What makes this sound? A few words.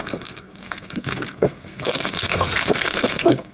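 plastic wrapper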